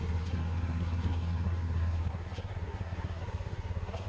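An engine idling steadily, a low even drone with a fast regular pulse, dropping to a lower level about halfway through.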